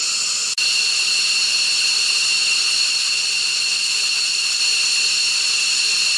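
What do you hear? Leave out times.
F-15E Strike Eagle jet engines running on the ground, a steady high-pitched turbine whine over a rushing hiss. The level and tone jump abruptly a few times where takes are cut together.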